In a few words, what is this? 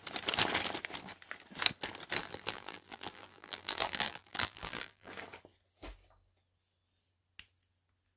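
rustling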